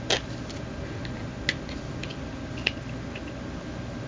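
A few sharp clicks and small ticks of hard little objects being handled, three of them louder and spaced about a second and a half apart, over a steady low room hum.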